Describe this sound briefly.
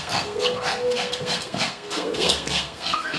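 Four-and-a-half-week-old Shih Tzu puppies whimpering, with short high squeaks and yips now and then, over a steady patter of clicks and rustles.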